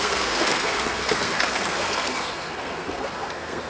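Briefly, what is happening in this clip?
Fast-flowing floodwater of a swollen river rushing past, a steady rush of water.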